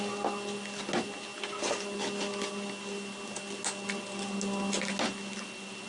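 Several sharp clicks and knocks of a power-tool battery pack's plastic casing and cells being handled, the loudest about a second in and again about five seconds in, over a steady low electrical hum.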